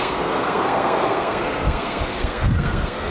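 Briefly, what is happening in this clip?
Jet airliner engines running at an airport apron.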